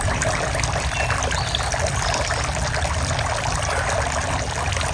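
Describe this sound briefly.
Running water trickling steadily, with a few faint high bird chirps now and then.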